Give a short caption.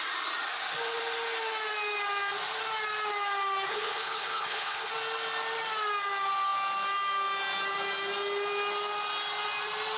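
Handheld electric router running steadily, its bit cutting along the wooden edge of a workbench top to trim it flush. The high motor whine sags a little in pitch now and then over a hiss of cutting.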